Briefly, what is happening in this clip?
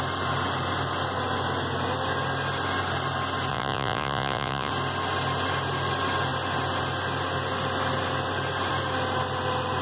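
Borewell drilling rig running, a loud steady machine drone under a broad hiss, as water is blown up out of the freshly drilled borehole.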